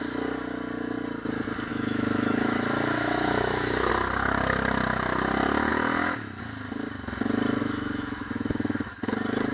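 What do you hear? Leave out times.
ATV engine running and revving in surges as the quad drives through mud.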